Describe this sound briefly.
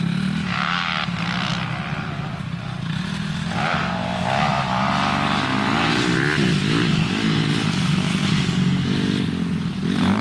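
Motocross dirt bike engines revving hard and backing off again and again as the riders accelerate out of turns and over jumps, the pitch repeatedly rising and falling.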